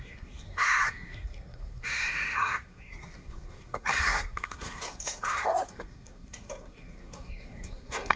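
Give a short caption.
Crows cawing.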